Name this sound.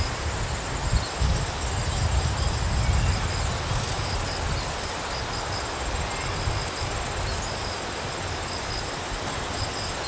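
insects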